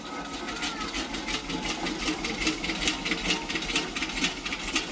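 Steam engine chuffing in a steady, quick, even rhythm.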